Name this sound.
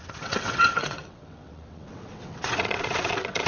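crackers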